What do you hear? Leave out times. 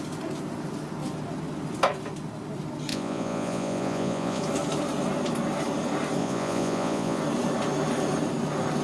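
Handheld kitchen blowtorch flame-searing beef nigiri.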